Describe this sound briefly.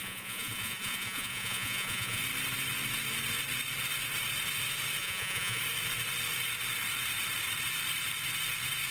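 Sport motorcycle ridden at speed: a steady engine drone under heavy wind rush on the camera's microphone, with faint engine notes from the other bikes rising and falling.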